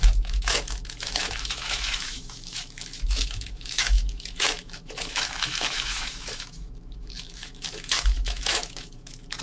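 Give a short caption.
Trading-card pack wrappers and plastic packaging being torn open and crumpled by hand: on-and-off crinkling and crackling with short tearing sounds and brief pauses.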